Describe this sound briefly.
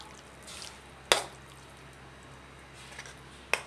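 A metal spoon knocking sharply against a metal pan while thick beef masala is scooped out and spread onto rice.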